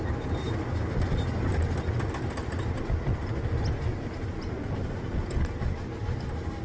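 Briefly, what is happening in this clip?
Ride-on miniature train rolling along its track.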